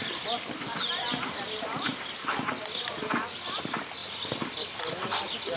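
A horse's hoofbeats in a canter on sand arena footing, with voices talking in the background.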